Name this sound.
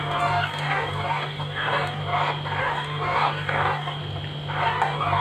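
spoon stirring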